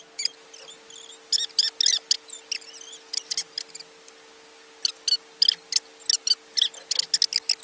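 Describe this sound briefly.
Fast-forwarded audio: rapid high-pitched squeaky chirps in quick clusters over a faint steady tone.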